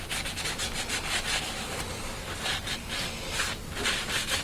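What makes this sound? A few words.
bristle brush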